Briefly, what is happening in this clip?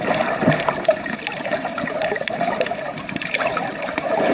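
Water sloshing and gurgling around a swimmer's camera, with irregular small knocks and splashes throughout.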